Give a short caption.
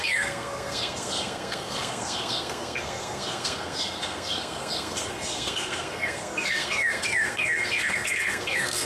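Songbirds singing.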